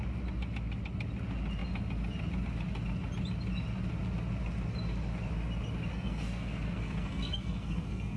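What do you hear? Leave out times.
M5 Stuart light tanks driving slowly past, their twin Cadillac V8 engines running steadily.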